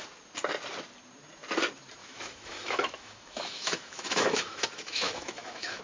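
Footsteps crunching and scuffing over debris in an irregular series of steps, with a denser cluster of crunches about four and a half seconds in.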